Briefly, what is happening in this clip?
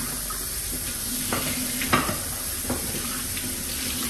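Kitchen tap running into a sink as food is rinsed.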